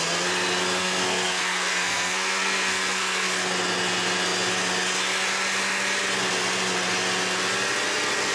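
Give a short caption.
Two-stroke snowmobile engine running low and steady.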